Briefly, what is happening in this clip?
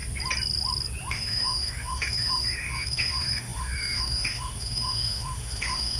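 Outdoor insect chorus.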